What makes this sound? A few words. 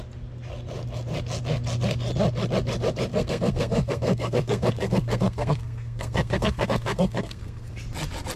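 knife cutting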